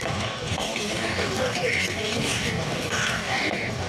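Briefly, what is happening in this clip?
Large steel cleaver chopping fish into chunks on a wooden stump block.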